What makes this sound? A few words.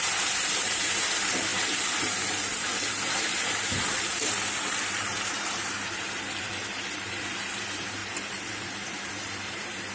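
sizzling oil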